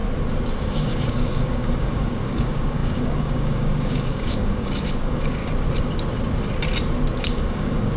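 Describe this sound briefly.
Carving knife slicing thin shavings from a basswood figure.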